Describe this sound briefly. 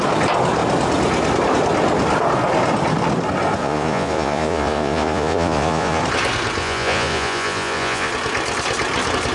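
Diema DL 8 narrow-gauge diesel locomotive running with a train of tipper wagons. It is first heard from aboard the wagons, with a few sharp knocks over the track. Later its engine sound builds steadily with a rising whine as the train draws closer.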